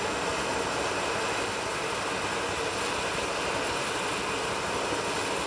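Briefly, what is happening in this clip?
BK 117 helicopter's twin turbine engines running with the rotors turning while it sits on the ground before lift-off. The result is a steady, loud turbine whine with high steady tones over even rotor noise that does not rise or fall.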